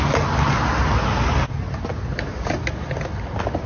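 Skateboard rolling on concrete, with one sharp, loud clack of the board hitting the ground about a third of a second in. The rolling stops abruptly a little under two seconds in, followed by a few lighter clacks.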